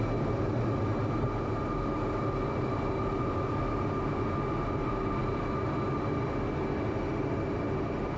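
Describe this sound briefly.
Jet engine and airflow noise heard inside an F/A-18 Hornet's cockpit during its takeoff roll and climb-out from its twin turbofans: a loud, steady rumble with a thin, high whine running over it.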